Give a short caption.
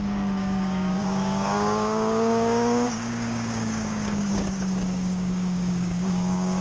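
A motorcycle engine heard from a camera mounted on the bike at speed, with wind rush. The note rises and falls as the rider opens and closes the throttle through the corners, with quick steps at gear changes. It climbs steadily under hard acceleration late on.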